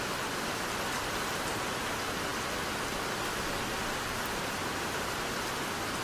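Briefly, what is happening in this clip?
Steady rain falling: an even hiss of many drops, with a few faint single drop ticks.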